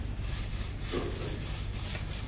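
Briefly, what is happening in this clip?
Thin plastic strips of a cat's wand toy crinkling in scattered bouts as a cat paws and bites at them, over a steady low hum.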